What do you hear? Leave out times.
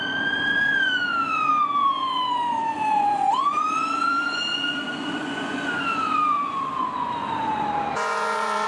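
Fire trucks responding with sirens and horns. First come long steady blasts of several tones over a running engine.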